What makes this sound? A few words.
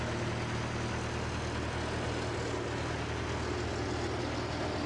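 wood chipper engine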